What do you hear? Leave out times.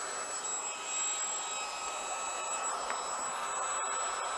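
Handheld P9 dust mite vacuum cleaner running on a bedsheet: a steady, high-pitched motor whine over rushing suction noise. The loudness rises and dips slightly as the head is moved over the fabric.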